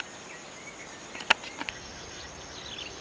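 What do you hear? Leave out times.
Steady high-pitched drone of insects in the field.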